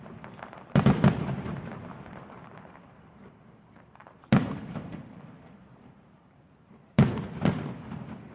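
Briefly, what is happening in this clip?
Aerial fireworks bursting: seven sharp booms, two of them in quick pairs, each trailing off in a rolling echo.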